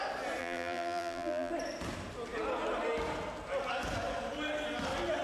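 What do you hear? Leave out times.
Basketball bouncing on a wooden gym floor during play, among indistinct voices echoing in a large hall.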